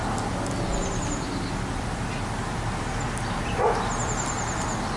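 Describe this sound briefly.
Outdoor ambience.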